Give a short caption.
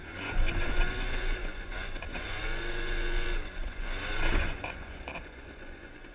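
2015 MBK Booster Spirit 50cc two-stroke scooter engine being ridden, revving up and falling back again several times.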